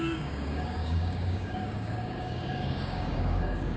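Low, steady engine rumble of cars driving past close by on a road, growing a little louder near the end.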